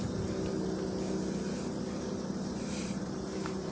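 A steady low mechanical hum, like a running motor, with two short hissing rustles, one just after the start and one about two and a half seconds in.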